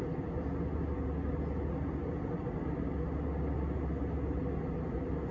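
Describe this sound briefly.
Steady cabin drone of an Airbus A321 in cruise: engine and airflow noise heard from inside the passenger cabin, strongest low down and unchanging.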